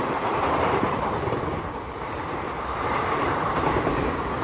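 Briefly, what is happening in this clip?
Indian Railways passenger express train approaching at speed.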